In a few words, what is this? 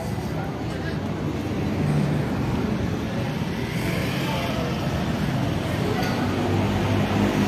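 traffic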